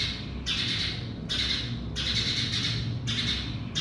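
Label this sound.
sparrow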